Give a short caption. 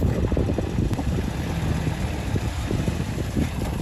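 Heavy excavator's diesel engine running with a steady low rumble.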